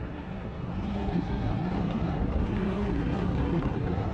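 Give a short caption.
Go-kart running at speed.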